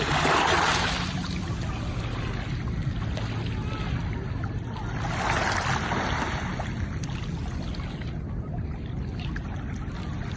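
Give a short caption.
Small waves washing up onto a pebbly sand shore, each wash a soft swell of splashing; four of them.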